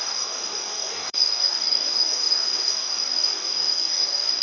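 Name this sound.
insects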